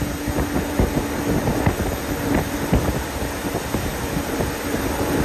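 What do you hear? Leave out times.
Cabin noise of an air-conditioned bus cruising at highway speed: a steady rumble of engine and tyres with a faint steady hum, and scattered short rattles and knocks from the bodywork.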